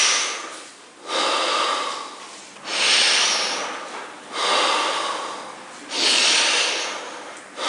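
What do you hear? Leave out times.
A man's rhythmic breathing exercise for concentration and focus.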